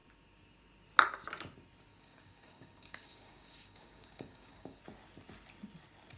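A sharp clatter about a second in, then faint scattered clicks and taps as a wire whisk stirs flour, eggs and milk into a thick batter in a plastic bowl.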